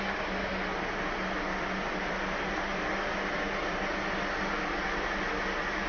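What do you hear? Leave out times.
Low steady rumble with a few light clicks.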